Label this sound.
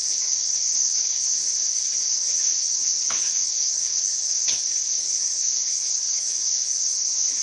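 cicadas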